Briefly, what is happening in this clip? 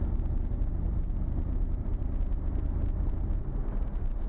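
A vehicle's engine and exhaust running steadily while driving slowly, with a loud low rumble heard from inside the cab. The engine note shifts a few times with speed.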